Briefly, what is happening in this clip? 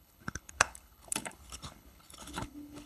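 Pieces of clay pot being bitten and chewed close to the microphone: irregular sharp crunches, some much louder than others, all the way through.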